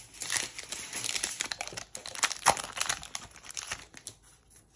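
Foil wrapper of a Pokémon TCG booster pack crinkling and crackling as it is opened by hand. The crackle is densest for the first few seconds, then thins out as the cards come free.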